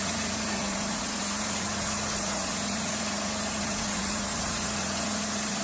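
ATC CNC wood router spindle running with a steady hum while its cutter mills a pocket in a thick wood panel, under an even hiss of cutting.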